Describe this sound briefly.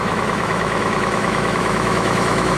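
Diesel engines of vintage half-cab single-deck buses running as the buses drive past one after another.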